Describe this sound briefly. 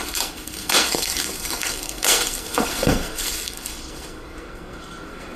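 Plastic shrink wrap being torn and crinkled off a cardboard trading-card box, with several sharp taps and knocks as the box is handled on its metal tin.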